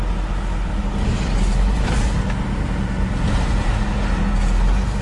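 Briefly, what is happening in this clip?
Scania R truck's diesel engine running with a steady low rumble as the truck creeps along at low speed.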